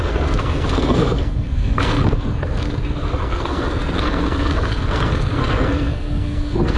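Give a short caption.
Wind buffeting a helmet-mounted action camera's microphone over the rumble of mountain bike tyres rolling on a dirt trail, with a few sharp knocks from the bike over bumps.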